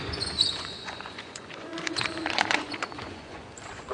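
Basketball game play on a hardwood court: sneakers squeaking in short high chirps near the start, then the ball and players' feet knocking on the floor, with a flurry of knocks about two seconds in.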